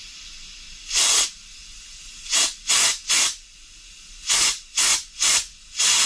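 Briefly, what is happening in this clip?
Compressed-air blow gun giving quick runs of short, sharp blasts of hiss, with a fainter steady hiss between them.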